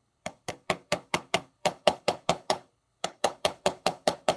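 Small hammer tapping a pin punch in quick, even light strikes, about five a second, driving a roll pin into a pistol's polymer frame. The taps come in two runs with a short pause between them.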